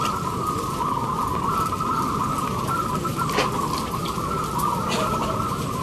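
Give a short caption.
Many caged zebra doves (perkutut) cooing at once, a dense unbroken chorus of overlapping warbling coos over a steady low background rumble.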